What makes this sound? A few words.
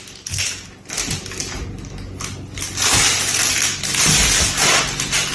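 rustling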